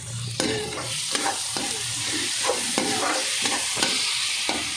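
Perforated steel slotted spoon stirring and scraping roasted peanuts, peas, carrots and tomato around a hot kadhai, with repeated short scrapes over a steady frying sizzle that picks up about a second in.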